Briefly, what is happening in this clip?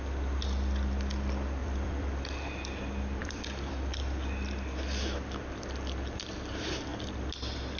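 Close-miked chewing of food by hand, with many wet mouth clicks and smacks, over a steady low hum.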